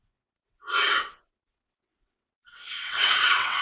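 Flat scraper drawn along the barrel channel of a wooden rifle stock, taking off shavings in two strokes: a short one about a second in and a longer one near the end.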